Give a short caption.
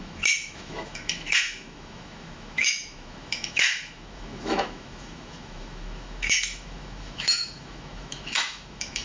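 Zippo windproof lighters, an original and a fake, having their hinged metal lids flicked open and snapped shut over and over.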